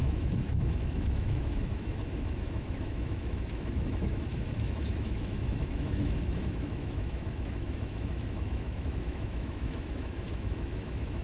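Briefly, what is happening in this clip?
Steady low rumble of a diesel freight locomotive under way, heard from on board, mixed with wind buffeting the microphone in rain.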